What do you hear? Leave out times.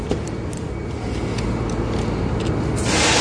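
The small petrol engine of a Poulan Pro machine running steadily.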